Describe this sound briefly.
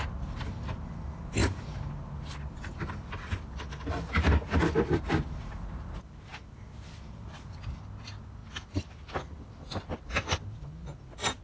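Scattered clicks, knocks and light clatter of hands handling small metal plane parts, a plastic parts basket and a metal rust-remover bucket.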